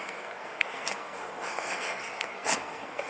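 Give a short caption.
A Cotopaxi Cusco daypack being repacked: a zip pulled, fabric rustling, and a few light knocks as a water bottle and a flask are slid into it. Quiet, in short scattered bursts.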